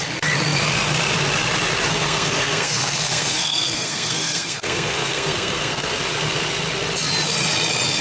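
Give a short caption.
Bench-mounted table saw running and ripping a pine board into thin strips. A steady motor hum sits under the cutting noise, with a whine that falls in pitch at several points.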